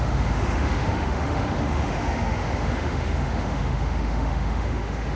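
City street traffic noise: a steady low rumble of vehicle engines and tyres.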